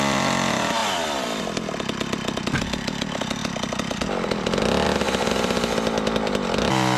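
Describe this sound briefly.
Chainsaw running steadily at speed.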